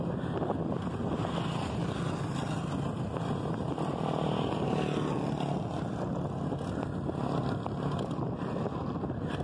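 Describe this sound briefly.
Steady wind rush over the microphone of a camera riding on a moving bicycle, mixed with a low, even road hum.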